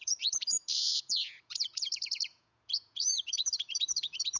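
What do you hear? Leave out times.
European goldfinch singing.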